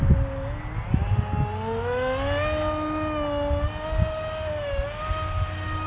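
Motor and propeller of an RCPowers F-35 v2 radio-controlled model plane flying overhead: a whine that climbs in pitch over a second or so, holds steady, and dips briefly near the end. Wind buffets the microphone at the start.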